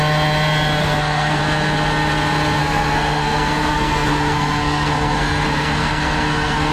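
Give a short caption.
Polini-kitted two-stroke moped engine with a BOOST cylinder head, pulling at high revs.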